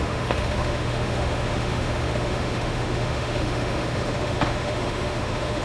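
Steady low background hum with faint hiss, room noise, with a faint click about half a second in and another near five seconds.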